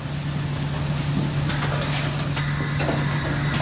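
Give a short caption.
Sawmill machinery running loudly: a steady low hum from the mill's motors and drives, under constant irregular clacks and knocks of squared timbers and boards banging along chain conveyors and rollers.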